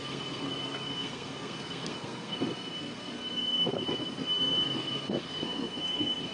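Sailboat's auxiliary engine running hard at high throttle, pushing against a strong current, with a steady high-pitched tone over it.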